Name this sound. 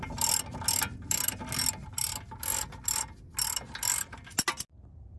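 ratchet wrench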